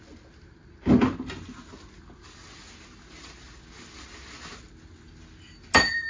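Plastic wrapping and cardboard packing handled, with a thump about a second in. Near the end a small stainless-steel espresso filter basket clatters with several sharp ringing clinks, the strikes coming closer together like a bounce on a hard floor; the first strike is the loudest.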